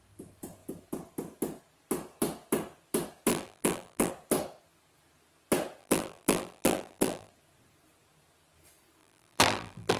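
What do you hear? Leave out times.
Hammer striking on a wooden stud, driving staples to fasten electrical cable: a few light setting taps.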